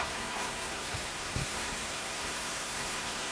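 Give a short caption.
Heavy thunderstorm rain pouring down in a steady, loud hiss.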